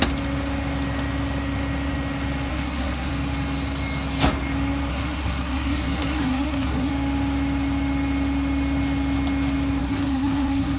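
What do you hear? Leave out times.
Roy Strom EZ Pack Goliath rear-loader garbage truck running with a steady hum.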